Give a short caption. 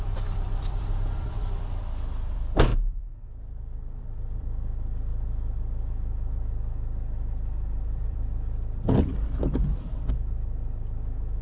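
A car driving in a rainstorm, heard from inside: a steady low rumble of engine and tyres.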